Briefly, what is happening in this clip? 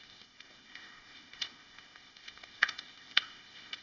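Bicycle ridden on a wet road: irregular clicks and rattles from the bike over a low hiss.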